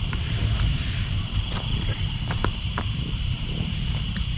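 Night-time chorus of crickets and other insects, a steady high trilling, with a few scattered sharp clicks and a low background rumble.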